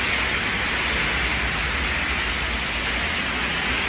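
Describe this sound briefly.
Steady rain falling, a continuous even hiss with a low rumble underneath.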